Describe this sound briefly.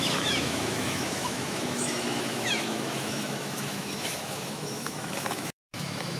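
Outdoor ambience: many short, scattered high chirps and calls from small animals over a faint steady background hiss, with light ticks and rustles.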